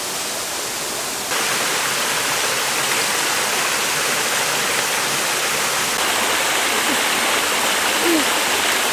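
Stream water flowing in a steady rush, which grows suddenly louder about one and a half seconds in.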